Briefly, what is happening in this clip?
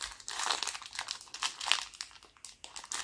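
Packaging being crinkled and rustled as it is handled and unwrapped by hand.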